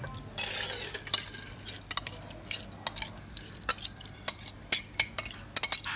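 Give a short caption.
Metal spoon scraping and clinking against a ceramic bowl as wet rice is scooped out into a pot: quick, irregular clicks and scrapes.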